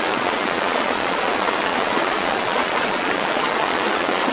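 A steady, even rushing noise with no pitch or rhythm, unchanging throughout.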